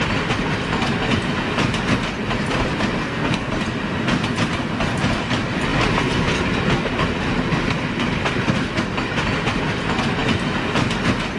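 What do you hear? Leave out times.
Train running along the track: a steady rumble with the wheels clicking over the rail joints.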